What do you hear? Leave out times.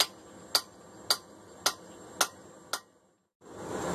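Gas forge burner running with a steady roar.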